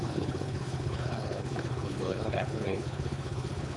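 Motorbike engine running steadily at low speed with a low, even hum.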